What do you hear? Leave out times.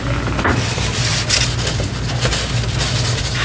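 Trading cards and plastic card holders being handled: light scratchy rustles and rubbing.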